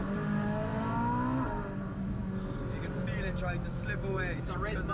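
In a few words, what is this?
car engine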